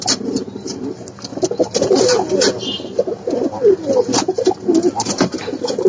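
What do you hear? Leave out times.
Fancy pigeons cooing in a loft, with low, wavering coos overlapping throughout and scattered sharp clicks and knocks.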